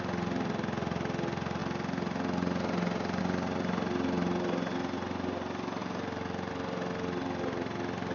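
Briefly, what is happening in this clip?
Walk-behind petrol lawn mower engine running steadily.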